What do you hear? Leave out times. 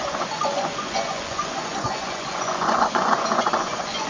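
Sheep or goat bells of a grazing flock clinking and ringing at many different pitches.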